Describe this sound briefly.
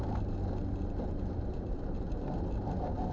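Volvo 940 rally car's engine running hard at speed, heard from inside the stripped, caged cabin. Its pitch climbs as it accelerates, with brief dips between pulls.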